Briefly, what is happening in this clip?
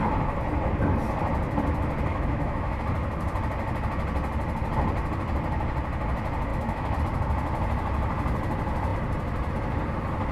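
Running noise inside a JR Hokkaido 721 series 4000-subseries electric motor car with a Toshiba GTO inverter, travelling at speed: a steady rumble of wheels on rail, with a few brief sharp clicks.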